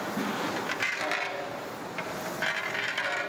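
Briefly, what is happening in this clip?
A large aluminium cooking pot of boiling water making a steady rushing noise, with a metal ladle knocking and scraping against the pot a few times.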